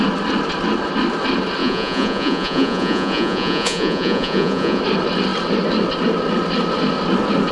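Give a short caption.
A model steam locomotive hauling a short goods train along the layout's track, running steadily with a rapid, uneven rhythmic rumble.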